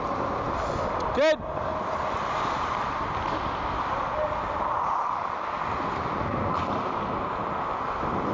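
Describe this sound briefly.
Ice hockey in play, heard from a skating referee's helmet: a steady scraping hiss of skate blades on ice with scattered clicks of sticks and pucks.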